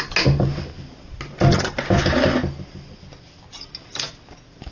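Scattered light metallic clicks and knocks from a vintage Singer 467 electric sewing machine being handled at its needle and presser foot as the fabric is taken out, loudest about one and a half to two and a half seconds in.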